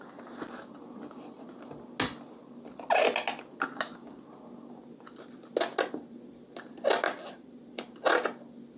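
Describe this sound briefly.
Hands handling and rubbing a Polaroid SX-70 camera's metal body: about a dozen short, irregular scrapes and rubs over a faint steady hum.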